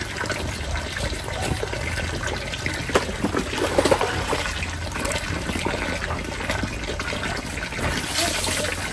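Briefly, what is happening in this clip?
Water running from an outdoor tap into a plastic bin, a steady trickling splash with a few brief louder noises along the way.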